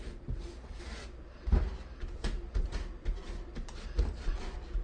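Hands punching down a risen ball of ube pandesal dough on a countertop, pressing the air out with the palms: a run of soft, dull thuds, the loudest about one and a half seconds in.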